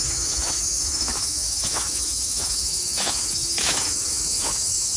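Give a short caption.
A steady, high-pitched chorus of summer cicadas.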